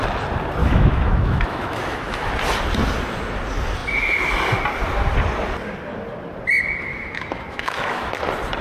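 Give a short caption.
Hockey skate blades carving and scraping the ice during play, with sticks and puck clacking, and players calling out.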